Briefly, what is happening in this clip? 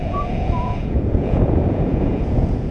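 Airflow rushing over the action camera's microphone during a paraglider flight: a loud, steady wind rush.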